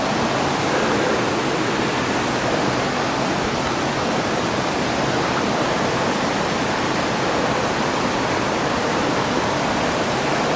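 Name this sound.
stream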